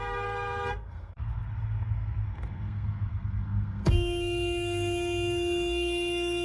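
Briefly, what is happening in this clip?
Toyota car horns pressed from inside the cabin, several different cars in turn: a run of short honks and taps, many sounding as two notes together.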